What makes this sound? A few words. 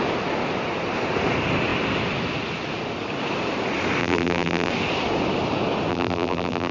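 water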